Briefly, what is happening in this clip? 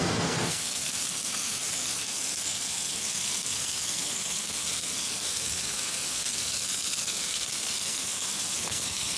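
Rushing water of a rocky stream tumbling down a cascade and a small waterfall: a steady, even rush.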